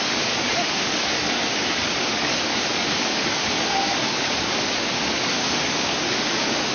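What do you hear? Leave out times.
Waterfall pouring onto rock: a steady, unbroken rush of falling water.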